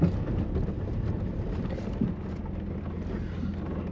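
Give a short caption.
Engine and road noise inside the cab of a Toyota motorhome on the move, a steady low hum.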